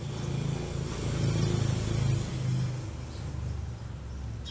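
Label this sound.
engine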